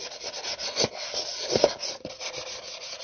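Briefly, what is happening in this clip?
White paper cups rubbed and twisted against each other by hand: a continuous dry, scratchy papery rubbing.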